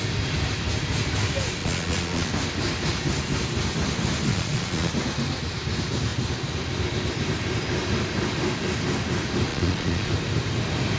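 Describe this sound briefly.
Loaded coal hopper cars of a long freight train rolling past, their steel wheels rumbling and clattering steadily over the rails.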